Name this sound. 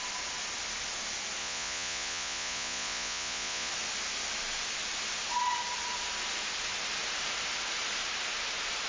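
steam locomotive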